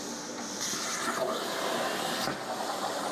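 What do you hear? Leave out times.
An Everlast plasma cutter's torch cutting steel sheet on a Langmuir Crossfire Pro CNC plasma table: a loud, steady hiss of the arc and compressed air, starting suddenly, with a few brief shifts and clicks along the way.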